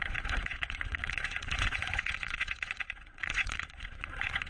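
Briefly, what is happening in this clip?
A Traxxas RC car's motor and drivetrain whining in throttle bursts as the car drives over snow, picked up by a camera mounted on the car.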